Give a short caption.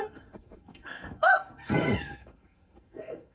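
Small parrot calling: a run of about five short, arching squawks with quiet gaps between them.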